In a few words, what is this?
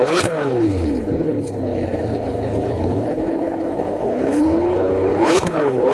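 car engine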